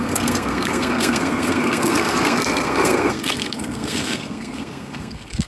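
Krab-S-Light track-measuring trolley rolling along the rails as it is pushed, a steady rolling noise with small clicks and rattles that fades out about three and a half seconds in. A few sharp knocks follow near the end.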